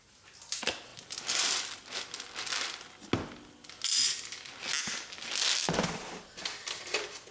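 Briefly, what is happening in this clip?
Dry pet kibble rattling and pouring out of a large plastic storage container, with about three sharp knocks of plastic between the pours.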